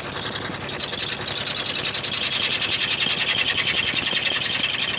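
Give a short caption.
Belt-driven spray pump on a tractor-mounted sprayer running, a fast, evenly pulsing high-pitched sound.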